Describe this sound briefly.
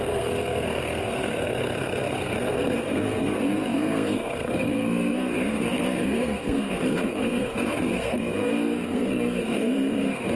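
Dirt bike engine heard close up from the bike itself, revving up and down with the throttle as it is ridden over rough trail.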